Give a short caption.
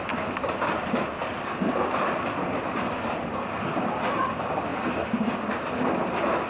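Coaster-style ride car running along its rails through a tunnel: a steady running noise with scattered clicks from the track.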